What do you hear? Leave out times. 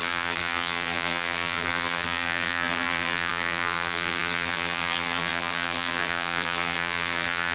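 Model train running on its track, heard from a camera riding on one of its cars: a steady rolling noise of wheels on the rails, with faint clicks.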